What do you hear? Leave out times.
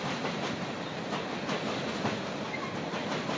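Freight train of open-top hopper cars rolling steadily past, with steel wheels rumbling on the rails and clacking at intervals over the track.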